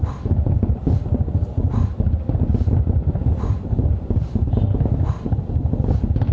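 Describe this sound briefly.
Distant fireworks display: shell bursts merge into a continuous low rumble.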